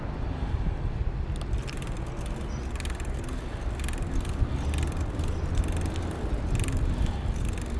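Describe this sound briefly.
Sun EZ-1 recumbent bicycle rolling over rough asphalt: a steady low rumble of wind and road noise, with frequent small clicks and rattles from the bike.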